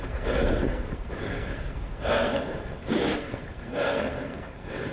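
A person breathing heavily close to the microphone: a steady run of soft breaths, about one a second.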